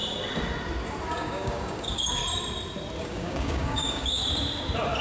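Handball match sounds in a sports hall: the ball bouncing on the court, short high-pitched sneaker squeaks several times, and players' shouts, all echoing in the hall.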